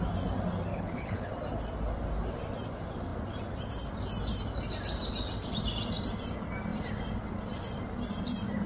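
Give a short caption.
Birds chirping and calling in short repeated phrases over a steady low rumble of background noise.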